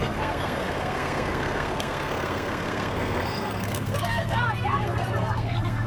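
Pickup trucks towing parade trailers past: a dense rush of vehicle and street noise. About four seconds in, a steady low engine hum sets in, with several voices calling out over it.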